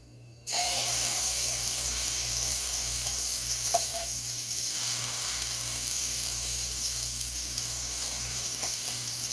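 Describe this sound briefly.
Pancake batter frying in hot oil in a frying pan.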